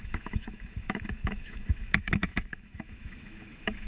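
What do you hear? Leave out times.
Downhill mountain bike riding fast over a dirt and gravel trail: a steady rumble of tyres on the ground and wind on the microphone, with constant rattling and knocking from the bike as it hits bumps.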